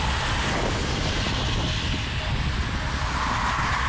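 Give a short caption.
Wind noise on the camera microphone while cycling on a wet road, with car traffic hissing past on the wet tarmac.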